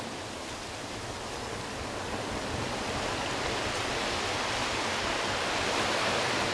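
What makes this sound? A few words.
ocean waves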